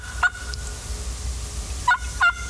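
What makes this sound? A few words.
turkey call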